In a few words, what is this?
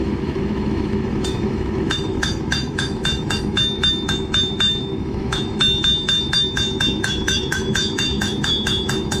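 hammer on anvil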